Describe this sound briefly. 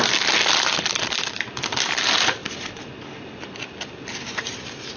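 Clear plastic packaging crinkling in bouts as it is handled and unwrapped, with quieter stretches between.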